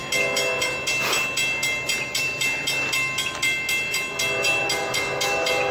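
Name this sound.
train horn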